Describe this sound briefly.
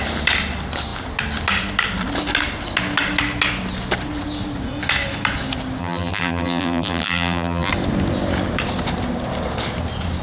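Arnis sticks clacking together in a Balintawak strike-and-block drill.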